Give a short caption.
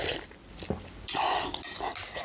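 Close-up eating sounds: slurping and chewing instant noodles in broth, with a metal spoon clicking against the bowl a couple of times.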